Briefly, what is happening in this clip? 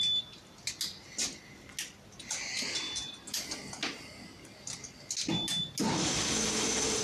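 9 mm cartridges clicking one by one into a pistol magazine as it is loaded, with a few short high beeps between the clicks.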